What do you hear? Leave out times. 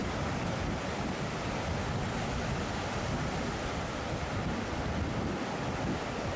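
Wind buffeting the microphone: a loud, steady rushing noise.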